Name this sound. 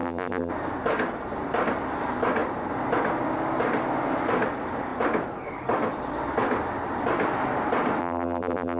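knocking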